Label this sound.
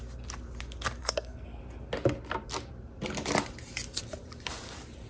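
hair clippers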